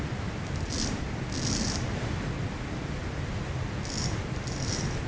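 Wade & Butcher straight razor scraping through three days' stubble in four short strokes, heard as two pairs of brief, crisp rasps.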